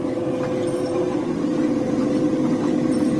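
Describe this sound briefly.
Foundry sand-mixing machine running with a steady, loud hum, while a steel shovel scrapes into the moulding sand and clinks a few times.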